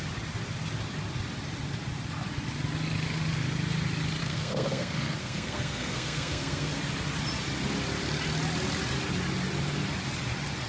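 Street ambience dominated by a steady low engine hum of traffic, with one sharp click about four seconds in.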